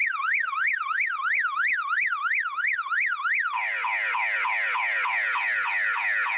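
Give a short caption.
Car alarm siren cycling through its tones: a fast warble, slower sweeps, falling chirps.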